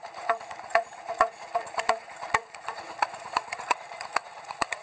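Sato light-oil hot-bulb engine running slowly, its single cylinder firing in sharp pops about twice a second, with lighter ticks between.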